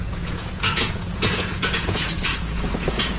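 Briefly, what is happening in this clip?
An engine running steadily with a low hum, together with scattered short scuffs and knocks.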